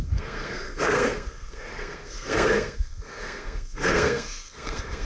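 A person breathing hard, winded after physical exertion, with a deep breath about every second and a half.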